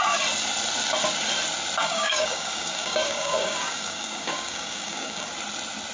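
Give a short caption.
Hot tadka of spiced fat and whole dried red chillies hitting karhi in a clay pot: a loud sizzle that slowly dies away to near silence, with several sharp knocks and scrapes of the metal pan and stirring spatula against the pot.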